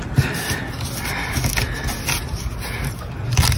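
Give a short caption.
Fingers pressing and rubbing a freshly glued canvas patch onto tent canvas, checking the adhesive bond: faint scrapes and a few light taps over a low steady rumble.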